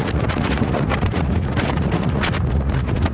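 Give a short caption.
Wind buffeting the microphone of a motorcycle riding at highway speed, a steady loud rush with the bike's engine and road noise underneath.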